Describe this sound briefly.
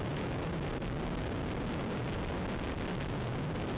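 Snowmobile engine running steadily at travelling speed, loud, mixed with wind rushing over the microphone.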